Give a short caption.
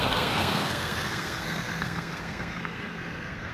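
A motor vehicle passes.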